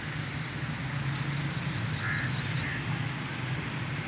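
A small bird chirping high and quick, a run of about half a dozen short notes between one and three seconds in, over a steady low background rumble.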